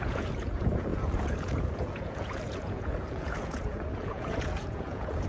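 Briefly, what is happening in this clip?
Wind rumbling on the microphone over shallow sea water lapping, with a few small splashes.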